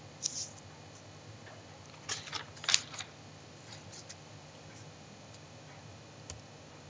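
A steady low hum with a few faint clicks, and a short cluster of rustling clicks about two to three seconds in.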